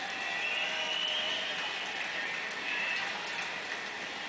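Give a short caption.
Ballpark crowd murmur from a baseball broadcast, played through a TV speaker.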